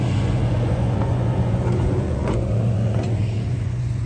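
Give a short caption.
Cat mini excavator's diesel engine running steadily under hydraulic load as its bucket and thumb grab and move cut logs, with scattered knocks and cracks of wood and branches. The engine's pitch and level shift a few times as the machine works.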